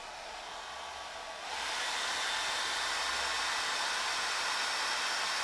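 Handheld hair dryer blowing steadily to dry paint on a canvas, growing louder about two seconds in.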